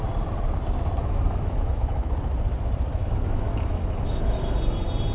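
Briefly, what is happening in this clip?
A motorcycle's single-cylinder engine running at low speed in slow, dense city traffic, mixed with the engine of a bus running close alongside and other vehicles around. A steady low rumble throughout.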